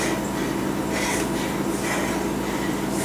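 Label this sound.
breathing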